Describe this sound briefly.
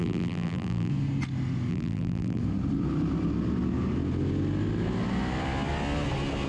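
Onboard sound of a racing motorcycle's engine under hard acceleration, over steady wind rush. Its pitch climbs through each gear and drops away as the bike slows for corners.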